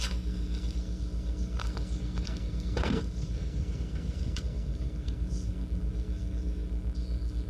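A wooden kitchen match struck on the side of its box: one short, loud scratch about two and a half seconds in as it catches. A few light clicks of the matchbox being handled come before it, and a steady electrical hum runs underneath.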